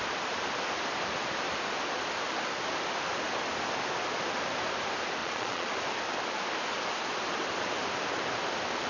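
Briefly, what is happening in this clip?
Shallow brook running with spring snowmelt: a steady rush and babble of water.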